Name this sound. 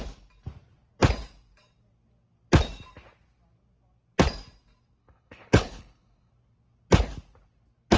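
pistol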